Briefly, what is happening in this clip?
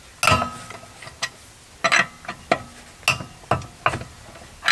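Hydraulic floor jack being pumped up under a car.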